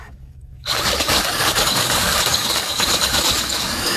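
DeWalt cordless drill driving an inch-and-a-half bit into the end grain of a log. It starts about a second in and then runs steadily, a loud grinding noise with a high motor whine over it.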